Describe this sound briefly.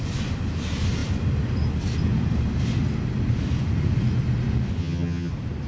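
Double-stack intermodal freight cars rolling past, a steady low rumble of steel wheels on rails.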